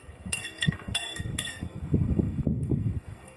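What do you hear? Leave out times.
Metal spoon scraping a thick tofu-and-egg mixture out of a plastic bowl into a stainless steel pan.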